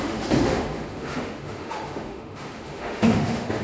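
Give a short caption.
Dull thuds of boxing gloves landing during sparring, mixed with sneakers shuffling on rubber floor mats.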